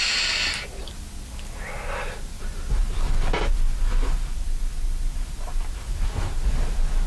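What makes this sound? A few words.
vape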